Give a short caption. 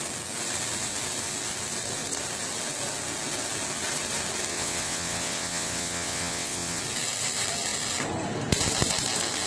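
Robotic arc-welding torch running a weld bead on a steel plate: a steady, loud crackle and hiss of the arc.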